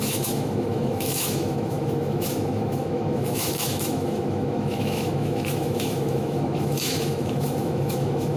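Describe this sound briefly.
Dry red onion skins crackling and rustling as they are peeled off with a knife and dropped onto a heap of peels, in irregular short papery crackles, over a steady low hum.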